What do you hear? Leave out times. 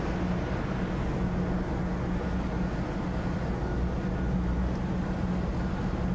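Car ferry's engines and propellers running with a steady, many-toned drone as the ship manoeuvres alongside the quay to berth.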